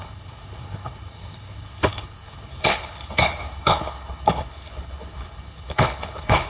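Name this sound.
wood chopping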